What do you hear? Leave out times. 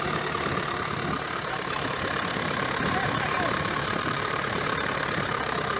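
A crawler tractor's diesel engine running steadily while the tractor sits stuck in broken river ice, putting black smoke out of its exhaust stack.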